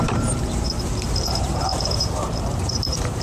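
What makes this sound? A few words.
insects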